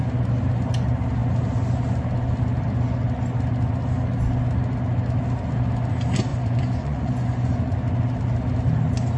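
A steady low motor hum, even throughout, with three faint ticks spread across it.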